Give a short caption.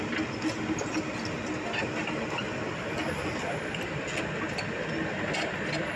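Loaded Isuzu Elf dump truck's diesel engine running steadily as the truck crawls through mud, with scattered sharp clicks over it.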